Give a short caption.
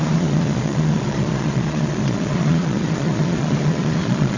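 A steady low machine hum with a faint steady whine above it, unchanging throughout.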